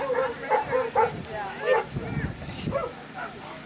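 A dog yipping and whining in a string of short, wavering high calls, thinning out in the second half.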